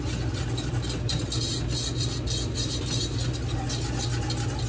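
Wire whisk stirring a roux in a metal saucepan: a quick, even run of scraping strokes, about three or four a second, over a steady low hum.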